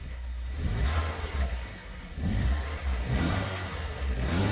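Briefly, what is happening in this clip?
BMW 318iS E30's four-cylinder engine revved in repeated short blips and settling to idle, through the original rear muffler.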